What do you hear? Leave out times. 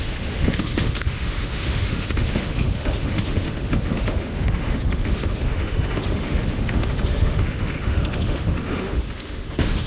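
Mountain bike riding down a dirt trail: a steady rush of wind on the microphone, with tyre noise and many short knocks and rattles from the bike over bumps.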